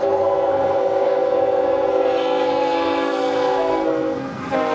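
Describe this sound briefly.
A CN freight diesel locomotive's air horn sounds a multi-note chord in repeated long blasts as the train approaches and passes.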